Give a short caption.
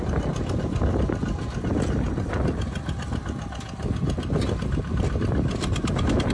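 Two-wheel walking tractor's single-cylinder diesel engine running under load while pulling a loaded trailer through deep mud.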